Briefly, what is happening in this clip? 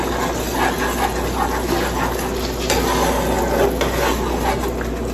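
A metal spoon stirring boiling curry sauce in a stainless steel skillet: faint scraping against the pan over a low bubbling hiss.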